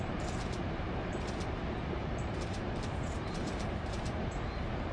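Steady, even roar of giant breaking surf and wind, heavy in the low rumble, with no distinct events.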